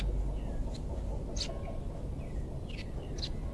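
Birds chirping in the background, a handful of short, separate chirps, over a steady low rumble.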